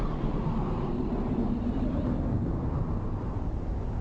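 A steady low rumble of noise, continuing on after a loud bang, with no clear tone or rhythm in it.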